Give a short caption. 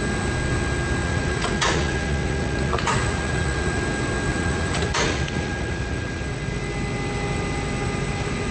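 Tauring Delta 50 three-roll angle bending machine running unloaded, a steady mechanical hum and whine.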